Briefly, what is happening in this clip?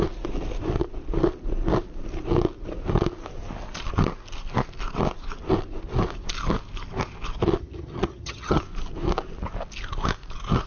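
Crushed ice being bitten and chewed close to the microphone: a dense, continuous run of sharp crunches and crackles.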